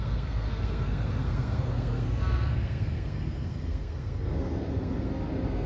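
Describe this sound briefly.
Semi trucks' diesel engines rumbling as the trucks drive past.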